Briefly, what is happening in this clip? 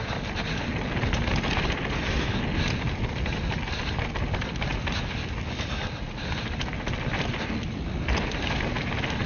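Wind rushing over an action camera's microphone as a mountain bike rolls fast down a dirt trail, with the knobby tyres on loose dirt and many small clicks and rattles from the bike over bumps.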